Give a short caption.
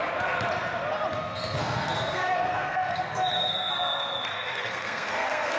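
A basketball being dribbled on a hardwood gym floor during a game, with indistinct shouts and chatter from players and spectators echoing in the hall. There are a couple of brief high sneaker squeaks.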